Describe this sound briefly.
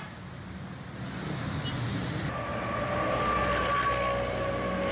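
Bus engine and road traffic noise.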